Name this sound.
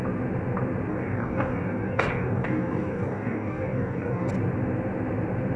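kitchen hum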